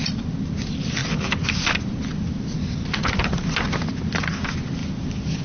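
Pages of a picture book being handled and turned: a few short paper rustles and clicks over a low steady hum.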